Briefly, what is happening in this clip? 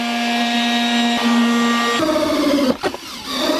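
Cordless drill spinning a hole saw through the plastic front body panel of an ATV, enlarging the snorkel holes: a steady motor whine under load with the rasp of the teeth cutting plastic.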